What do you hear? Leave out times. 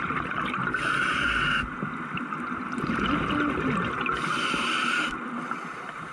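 Scuba regulator breathing heard underwater.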